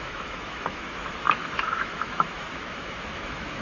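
A few light metallic clicks, about one to two and a half seconds in, as a Chevy 350 Vortec distributor is worked down into the block until its gear meshes with the oil pump drive and it seats flush. Under them is a steady hiss of rain on a tin roof.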